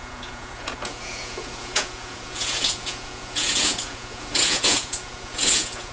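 Short rubbing and rustling noises, about one a second, over a steady low hum.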